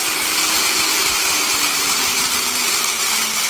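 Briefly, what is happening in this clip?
DC motor driving a homemade gearbox of a plastic gear and angle-grinder gears, spinning the wheels with a steady whine and gear noise.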